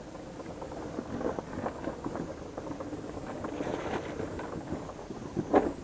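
Motorcycle tyres crunching slowly over loose rocks and dirt, with irregular small clicks and rattles and a louder knock near the end.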